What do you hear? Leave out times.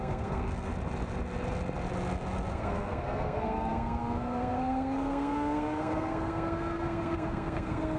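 Yamaha WR250R supermoto's single-cylinder engine pulling hard on track, with heavy wind rush.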